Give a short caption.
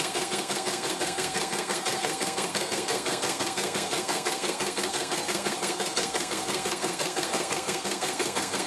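CNY E900 computerized embroidery machine stitching a design: a fast, even needle clatter over a steady motor hum.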